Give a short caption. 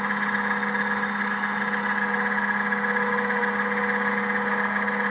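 Benchtop bandsaw running steadily with a low motor hum while its blade cuts through African mahogany.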